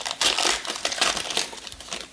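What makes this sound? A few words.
foil wrapper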